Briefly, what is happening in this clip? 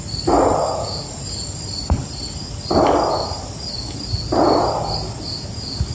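Insects chirping steadily in an even pulsing rhythm.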